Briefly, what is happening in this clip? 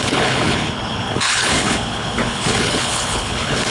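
Wood chips being shovelled by hand from a pile into a dump cart.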